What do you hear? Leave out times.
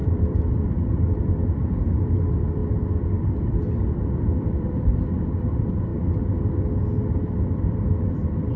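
Cabin noise of a Boeing 737-8 MAX taxiing, its CFM LEAP-1B turbofans running steadily: a low rumble with a steady hum on top.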